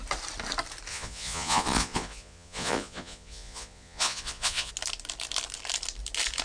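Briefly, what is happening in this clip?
Foil wrapper of a Topps Inception card pack crinkling as it is handled.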